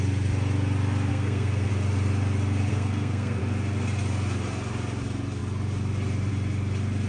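Lawn mower engine running at a steady pitch, slightly fainter from about four and a half seconds in.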